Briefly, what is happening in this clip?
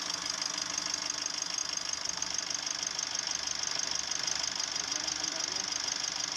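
Mitsubishi L300's 4D56 common-rail turbodiesel idling steadily with an even diesel clatter, freshly restarted after a fuel filter change and hand-pump priming of the fuel line.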